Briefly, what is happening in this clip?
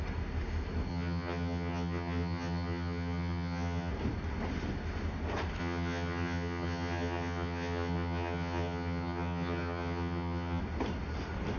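Passenger train led by the Alco 0-6-0 steam locomotive CNJ 113, rolling along with a steady low rumble and scattered clicks, heard from a vehicle pacing alongside it.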